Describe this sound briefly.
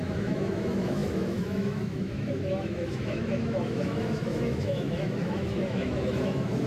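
A pack of Brisca F2 stock cars racing on the oval: several engines running together, their pitches rising and falling as the cars accelerate and lift off round the track.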